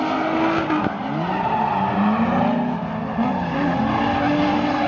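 Drift car engine revving up and down repeatedly, with tyres squealing as the car slides.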